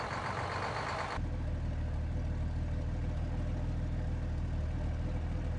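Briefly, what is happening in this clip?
Recorded truck engine sound, idling and running steadily with a low hum, changing abruptly several times as segments are cut together.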